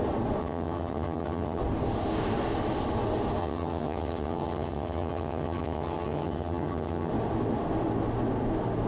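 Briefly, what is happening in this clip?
Bavarian Zugspitze Railway rack (cog) train running uphill through its tunnel, heard inside the driver's cab: a steady, loud running drone with a few sharp clicks.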